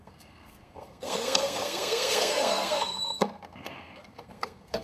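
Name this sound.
cordless driver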